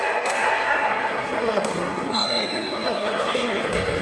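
Basketball game in an echoing sports hall: the ball bouncing, with sneaker squeaks and players' shouts. A thin high squeak runs from about halfway through to near the end.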